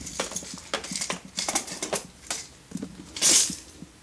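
Small plastic storage boxes and a little jar of metal embellishments being handled inside a fabric bin: light clicks and rustling, with a louder, longer rattle about three and a half seconds in.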